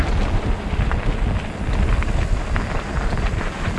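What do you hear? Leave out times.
Wind buffeting the microphone of a camera riding along on a mountain bike going down a trail, with a steady low rumble and constant small clicks and rattles from the tyres and bike over rough dirt.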